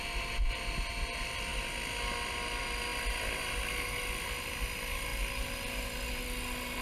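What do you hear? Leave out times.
Electric RC helicopter (550 size, 6S battery) spooling up and lifting off: a steady whine of the motor and gears with the hum of the rotors.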